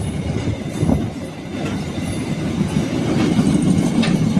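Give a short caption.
Freight train of fuel tank wagons rolling past.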